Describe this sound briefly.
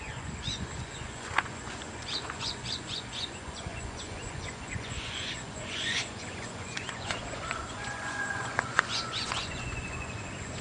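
Wild birds calling around the lake, a scatter of short chirps, trills and whistles, over a thin steady high whine.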